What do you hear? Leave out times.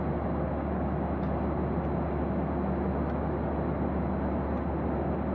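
Steady cabin noise of a jet airliner in cruise: a constant rush of airflow and engine drone with a low hum underneath, unchanging throughout.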